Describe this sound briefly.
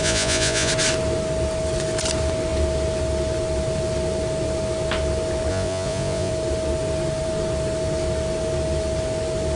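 A quiet room with a faint steady tone and a low hum throughout.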